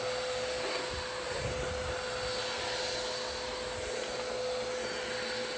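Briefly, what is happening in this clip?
Upright vacuum cleaner running outdoors with a steady motor whine and rush of air.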